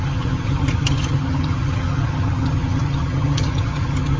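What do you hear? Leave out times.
Scattered faint clicks and taps of small plastic action-figure parts being handled as a hot-water-softened boot is pushed onto the figure's leg, over a steady low hum.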